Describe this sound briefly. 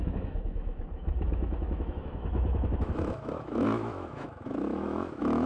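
Dirt bike engine revving up and down over and over as it is ridden over rough rock.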